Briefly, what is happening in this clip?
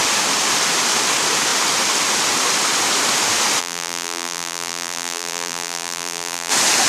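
Hot spring water cascading and splashing over steaming mineral terraces into shallow pools, a steady rushing hiss with no breaks.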